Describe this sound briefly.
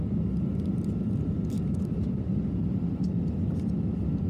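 Steady low cabin noise of a Boeing 787-8 airliner in cruise flight, with a few faint clicks here and there.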